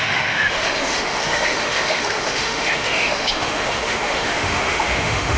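Waterbird colony ambience: scattered short calls over a steady wash of background noise.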